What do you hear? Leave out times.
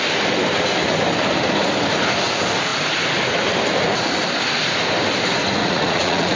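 Snack production line running: a loud, steady, even machinery noise from stainless-steel conveyors carrying puffed snack pieces towards the packaging machine.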